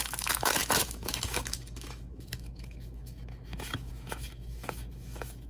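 Foil wrapper of a Magic: The Gathering collector booster pack crinkling and tearing open for about two seconds. After that come faint, scattered clicks and slides of playing cards being pushed through by hand.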